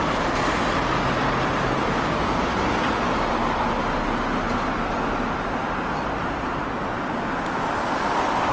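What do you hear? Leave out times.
City street traffic.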